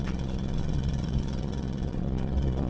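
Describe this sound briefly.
An engine aboard a small fishing boat running steadily at an even idle, a constant low hum.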